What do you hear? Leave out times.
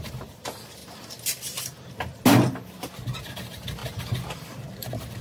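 Turbocharger parts and small metal hand tools being handled on a workbench, giving scattered sharp clicks, taps and light scrapes.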